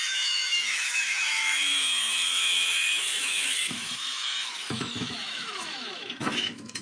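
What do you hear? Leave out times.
Power tool running in several separate bursts with short pauses between them, its pitch dropping off as it winds down after some of the bursts.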